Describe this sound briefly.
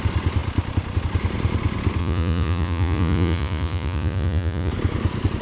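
Dirt-bike engine running at low revs with a fast, even beat of firing pulses and a few knocks along the way.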